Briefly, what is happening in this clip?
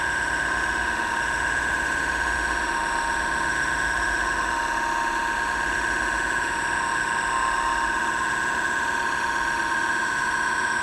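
CNC milling machine cutting grooves into a metal shaft held on a rotary axis: a steady, unchanging high whine of several tones over a low machine hum.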